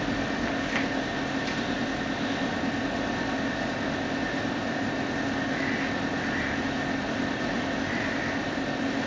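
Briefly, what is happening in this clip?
Steady outdoor background noise with a constant hum and a distant road-traffic rumble.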